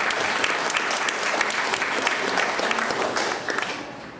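Congregation applauding, many people clapping together; the applause fades away about three and a half seconds in.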